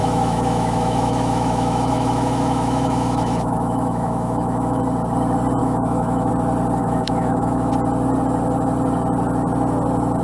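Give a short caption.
Lamborghini Huracán Evo's naturally aspirated V10 idling steadily just after start-up, with an even, unchanging note.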